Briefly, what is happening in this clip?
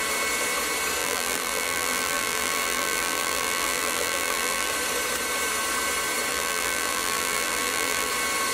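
KitchenAid stand mixer running steadily, its beater creaming thick cheesecake batter of cream cheese and sugar in a stainless steel bowl.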